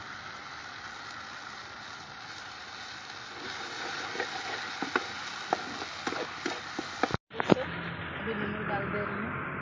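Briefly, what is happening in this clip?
Onions and ginger-garlic paste sizzling as they fry in oil in a metal pot over a wood fire, with a metal ladle clicking and scraping against the pot as it is stirred.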